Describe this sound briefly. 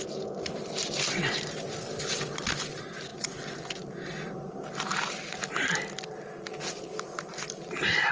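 Snow and slushy ice crunching, with scattered sharp clicks, as hands work a fish free of a gillnet at a hole in the ice.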